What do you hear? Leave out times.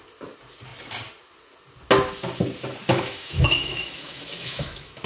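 Dishes and kitchen utensils clattering and clinking as they are handled. A few light knocks come first.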